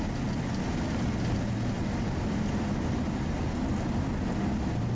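1966 Dodge Dart GT's engine running steadily while the car cruises, heard from inside the cabin. Its low hum grows stronger and steadier near the end.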